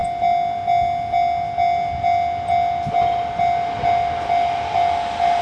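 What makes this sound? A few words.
crossing bell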